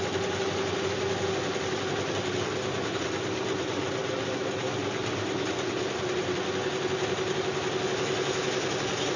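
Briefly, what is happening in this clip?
Several multi-needle commercial embroidery machines stitching at once: a steady, fast mechanical chatter of needle strokes over a constant hum.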